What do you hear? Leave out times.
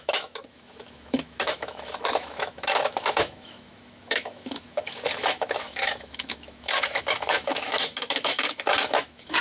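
Plastic makeup compacts, palettes and tubes clicking and clattering against each other and the glass vanity top as they are handled and put away into a drawer, in bursts of rapid knocks with short pauses between.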